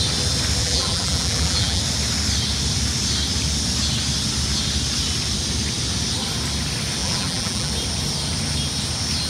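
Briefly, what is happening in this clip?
Chorus of insects singing outdoors: a steady, high-pitched buzz that pulses faintly, over a low rumble.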